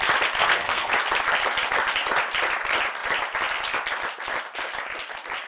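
Audience applauding: dense clapping that gradually thins and fades near the end.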